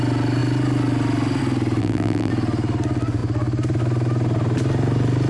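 Small off-road vehicle engine running steadily at low speed, with a few faint clicks over it.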